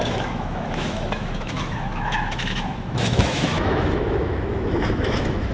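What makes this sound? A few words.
car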